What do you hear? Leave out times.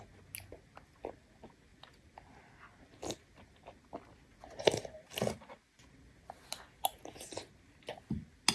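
A small child chewing mouthfuls of clear spinach soup with rice and corn, with wet mouth sounds and sharp clicks now and then.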